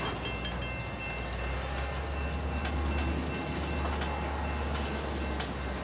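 Freight train of tank cars rolling slowly past: a steady low rumble with a few scattered clunks of wheels over rail joints, the loudest at the very start, and a faint high-pitched squeal.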